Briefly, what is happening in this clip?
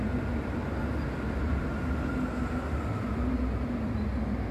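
Steady traffic on a multi-lane highway: trucks and cars driving past, a continuous rumble of engines and tyres with a low engine drone that rises and falls.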